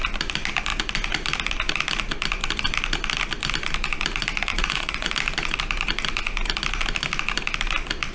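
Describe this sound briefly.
Continuous typing on a KBD67 Lite R2 mechanical keyboard built with a polycarbonate plate, full foam, Holy Boba tactile switches lubed with Tribosys 3203, and PBT keycaps: a dense, even run of keystrokes with no pauses.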